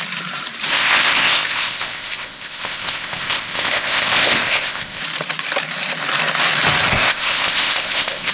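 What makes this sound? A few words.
undergrowth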